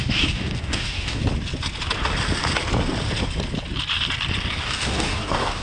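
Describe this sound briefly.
Wind buffeting a GoPro microphone on a moving mountain bike, a steady low rumble, with the tyres crunching over a dirt trail strewn with dry leaves and the bike rattling over bumps in frequent short knocks.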